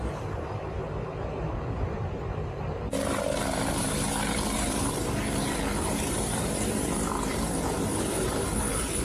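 A low outdoor rumble, cut off about a third of the way in by the loud, steady running of a helicopter's rotor and turbine as it hovers low, coming in to land.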